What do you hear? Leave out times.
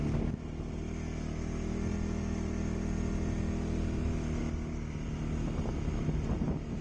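CFMoto CForce 550 ATV's single-cylinder engine running steadily under throttle on a rough dirt trail.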